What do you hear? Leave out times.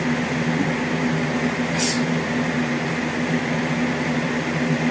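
Three short swishes of clothing as a man throws kicks in sweatpants.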